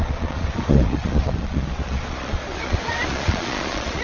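Small waves breaking and washing up onto a sandy beach, with gusts of wind rumbling on the microphone; the hiss of the surf swells in the second half.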